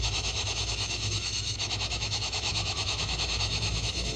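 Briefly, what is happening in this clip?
Fingers rubbing and crushing dry baking soda powder against the mesh of a plastic sieve and the tabletop.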